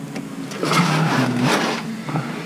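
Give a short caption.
Handling noise as hands push wire connectors onto a radiator fan switch by feel.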